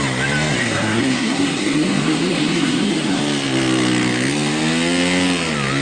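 Dirt bike engine revving hard and held at high revs under heavy load as the bike is forced through deep mud, its note sagging and climbing again several times as the rider works the throttle.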